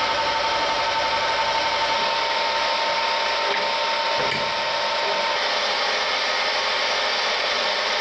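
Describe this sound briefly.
Hand file rubbing across a small metal part held in a bench vise, over a steady hum.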